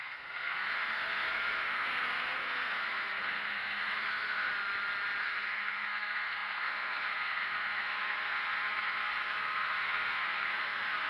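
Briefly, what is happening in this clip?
Quadcopter's electric motors and propellers whining steadily, heard from its onboard camera.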